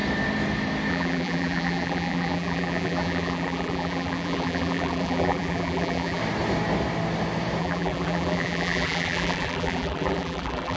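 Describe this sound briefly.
Running noise inside a JR Kyushu 811 series electric motor car (MoHa 811) travelling at speed between stations: a steady hum from the motors and running gear, mixed with rail noise.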